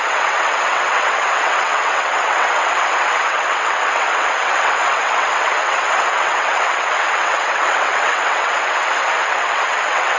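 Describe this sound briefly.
Water rushing over a low weir in a small mountain stream: a steady, unbroken rush with no change in level.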